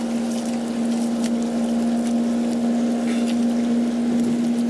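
Boat engine idling with a steady, even hum, with a few faint clicks over it.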